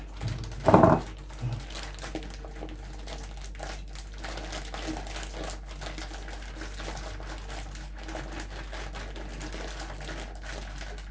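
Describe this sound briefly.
Crinkling, rustling packaging and scraping as brown sugar is scraped out for a half-cup measure, on and off for most of the stretch.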